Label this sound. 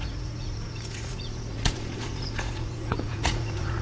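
knock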